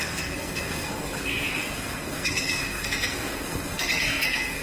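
A bird calling: three bursts of rapid, high-pitched chattering notes, the second and third about one and a half seconds apart, with a softer hoarse note between the first two.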